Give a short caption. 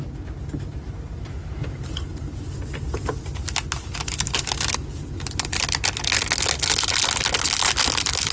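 Clear plastic wrapper of a sealed Topps Tier One card pack crinkling and crackling as it is handled and opened and the cards are pulled out.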